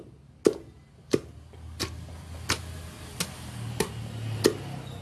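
Wooden pestle pounding a wet chili paste with chopped fruit in a large mortar, a steady knock about every two-thirds of a second.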